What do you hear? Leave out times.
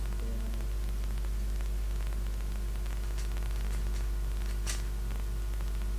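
Steady low electrical hum and hiss from a weak recording setup, with a few faint clicks of a 3x3 speedcube's layers being turned; one click late on is sharper than the rest.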